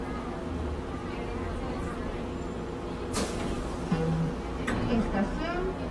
Soundscapes > Urban
Public address system announcing arrival to División del Norte train station in Guadalajara, México.